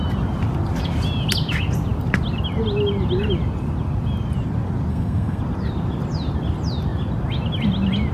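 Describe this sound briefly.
Several songbirds chirping and trilling in the trees, in short repeated phrases, over a steady low outdoor rush.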